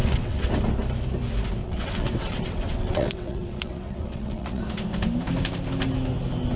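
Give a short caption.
Double-decker bus engine and transmission heard from on board: a steady low running hum.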